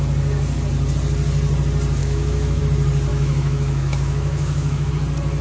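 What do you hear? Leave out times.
A steady low mechanical hum, like a motor or engine running without change.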